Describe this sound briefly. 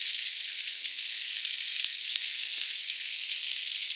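A steady high hiss of water, unchanging throughout, with a few faint clicks.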